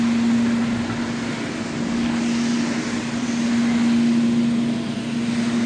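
Zipper SS Super Spinner rotary carpet-extraction tool running on truckmount vacuum as it is pulled across carpet: a steady rush of suction with a constant low hum, swelling slightly in level.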